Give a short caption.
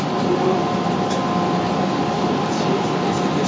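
JR Kyushu 815 series electric train standing at a platform, heard from the driver's cab: a steady hum with two even tones over a noisy background.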